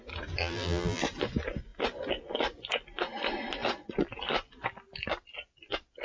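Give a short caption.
Close-miked chewing and biting, with soft crunches and short clicks all through.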